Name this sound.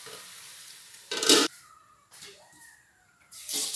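kitchen tap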